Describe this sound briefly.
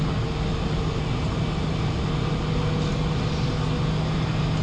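Steady cabin drone of a Boeing 747 taxiing slowly on its jet engines at idle, heard from inside the cabin: a low, even hum with no rise or fall.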